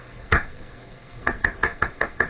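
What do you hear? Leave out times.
A short hiss.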